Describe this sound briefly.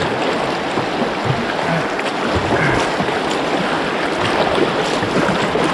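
River rapids rushing steadily, with water splashing irregularly against a kayak.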